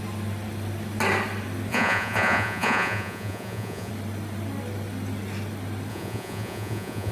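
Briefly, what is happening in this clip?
Nuova Simonelli espresso machine steam wand.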